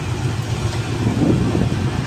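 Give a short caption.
Indian Railways passenger coaches rolling past on the track: a steady low rumble of wheels with irregular knocks over the rail joints.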